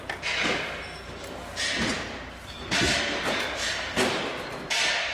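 A series of knocks and thuds, roughly one a second, from dismantling work: large decorative sign letters being pulled off a glitter-covered facade panel.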